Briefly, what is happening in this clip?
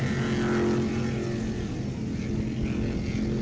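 Motorboat engines running over a dense low rumble of wind and water.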